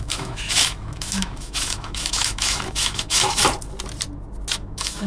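Serrated knife sawing through a flaky, sugar-dusted almond twist pastry on a paper bag: a quick run of short, crisp rasping strokes as the layered crust crunches.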